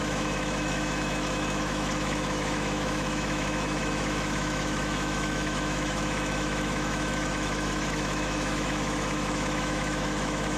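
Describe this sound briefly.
Tractor engine running steadily while pulling a row cultivator through the soil.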